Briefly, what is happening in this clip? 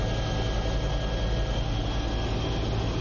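Helicopter in flight, heard from inside the cabin: a loud, steady engine and rotor drone with constant whining tones over it.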